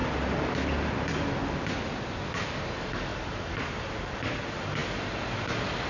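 Level crossing warning bell striking at an even pace of about one and a half strikes a second, each a sharp, short ding, over a low background hum.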